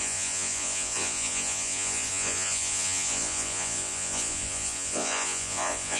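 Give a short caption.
Mushroom masala sizzling steadily in an aluminium kadai while a perforated metal spoon scrapes and clinks against the pan.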